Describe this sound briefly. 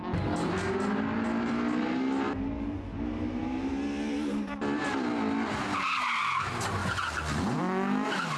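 Honda Civic rally car's four-cylinder engine revving hard, its pitch climbing through each gear and dropping at every shift, with tyres squealing as the car slides through corners.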